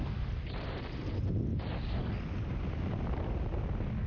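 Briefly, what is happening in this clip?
Loud rush of airflow buffeting the microphone during fast speedflying flight close to a slope, surging and easing in gusts.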